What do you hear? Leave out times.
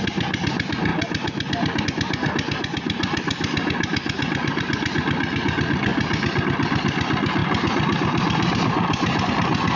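Single-cylinder diesel engine of a two-wheel power tiller running steadily with a rapid, even chugging while the tiller works through deep paddy mud.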